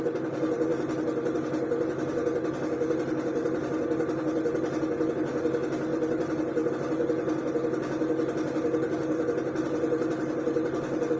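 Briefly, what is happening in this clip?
Steady, unchanging mechanical hum with a constant low drone and a hiss above it.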